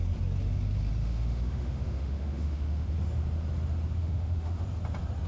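WWII German halftrack's engine running with a deep, steady rumble, with a few faint clicks near the end.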